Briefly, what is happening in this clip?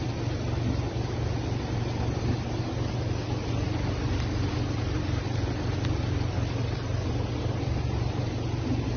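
Steady noise of a car driving, heard from inside the cabin: the engine runs and the tyres hiss on a rain-soaked, flooded road.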